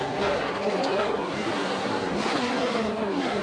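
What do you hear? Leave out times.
Freight train of piggyback flatcars carrying highway trailers rolling past close by: a steady rumble of steel wheels on rail, with irregular clicks as the wheels cross rail joints.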